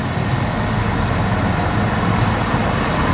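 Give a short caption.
060-EA electric locomotive train approaching.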